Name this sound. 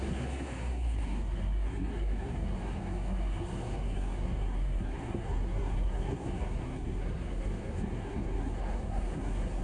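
train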